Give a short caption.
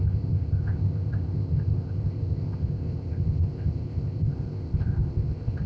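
Steady low rumble inside a jet airliner's cabin on final approach, engine and airflow noise at an even level with a faint steady hum above it.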